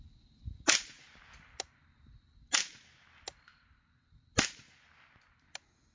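Three shots from a Rock Island Armory (Derya) TM22 semi-automatic .22 LR rifle firing CCI Standard rounds, evenly spaced a little under two seconds apart, each a sharp report with a short echo. A much fainter click follows each shot about a second later.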